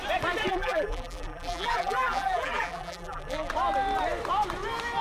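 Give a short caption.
Many voices talking and calling out over one another, with overlapping shouts from players and spectators around an outdoor basketball game and no single clear speaker.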